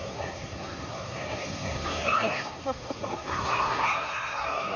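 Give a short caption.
Water rushing and splashing around a river rapids raft as it passes a waterfall, with riders' voices calling out over it.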